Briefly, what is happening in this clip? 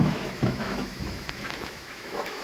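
A few dull knocks with rubbing and scuffing against a wooden bedside cabinet as it is being painted.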